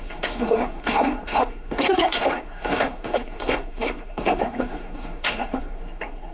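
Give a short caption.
Metal spoon scraping and clinking against the side and bottom of a large metal kadai while stirring a crumbly mix of roasted semolina, sugar and milk.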